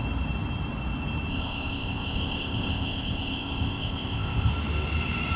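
Thameslink Class 700 electric multiple unit pulling away from the platform: a steady electric whine in several high tones over a low rumble, growing slightly louder near the end.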